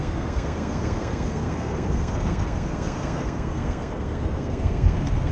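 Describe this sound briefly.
Wind and water: a steady rush of choppy inlet water and surf breaking on a rock jetty.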